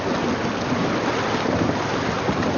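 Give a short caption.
A shallow stream rushing and splashing around a Land Rover Defender V8 wading through it, with the supercharged 5.0-litre V8 running steadily at low revs beneath the water noise.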